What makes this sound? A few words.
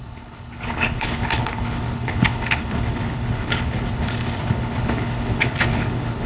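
BB gun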